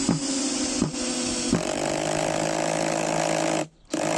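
DeWalt cordless drill/driver running as it drives a long screw into very hard wood. Its motor tone drops and gets rougher about 1.5 s in as the screw loads it, then it stops shortly before the end and starts again briefly. The screw can no longer go in and the drill's clutch slips.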